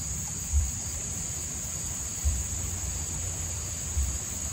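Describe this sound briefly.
Steady high-pitched drone of insects.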